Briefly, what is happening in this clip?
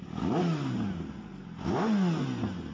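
Kawasaki Ninja ZX-10R's 998 cc four-cylinder engine idling.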